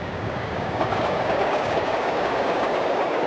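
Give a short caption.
ÖBB passenger train hauled by two electric locomotives passing close by, its wheels rumbling and clicking on the rails.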